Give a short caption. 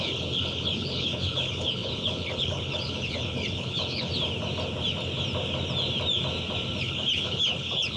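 Hundreds of day-old chicks peeping together: a dense, continuous high-pitched chorus of short falling peeps.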